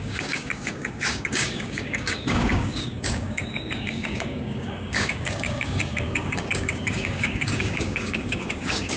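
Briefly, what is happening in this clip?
Saint Bernard puppies scrambling on concrete: a fast, constant patter of claw clicks.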